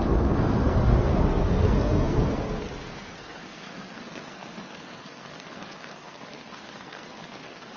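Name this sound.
rumble and chimes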